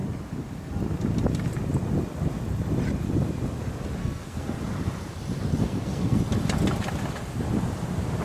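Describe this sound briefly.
Wind buffeting the microphone of a camera riding a moving chairlift: a steady, rough low rumble, with a few faint clicks.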